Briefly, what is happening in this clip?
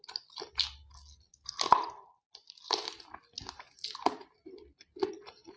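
Close-miked chewing of chicken and rice eaten by hand: an irregular run of short mouth clicks and crunches.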